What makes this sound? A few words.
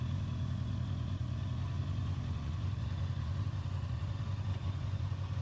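motorcycle engine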